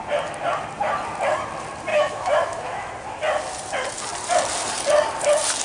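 Rabbit beagles baying on a rabbit's trail: a steady string of short, repeated bawls, about two a second. A hissing rustle joins them from a little past halfway to near the end.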